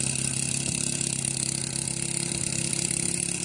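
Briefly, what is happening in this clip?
Walk-behind gas lawn mower engine running steadily at a constant pitch as it is pushed across the grass, cutting.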